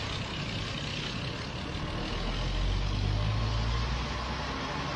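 Tank engine rumbling with a steady hiss above it. The low engine note swells louder about halfway through, then eases off.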